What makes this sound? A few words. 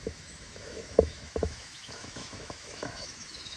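bird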